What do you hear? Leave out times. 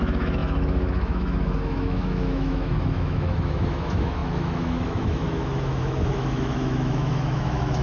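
A steady, low, engine-like drone holding several pitches at once.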